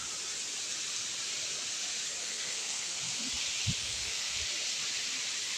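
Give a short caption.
Steady monsoon rain falling, a continuous even hiss.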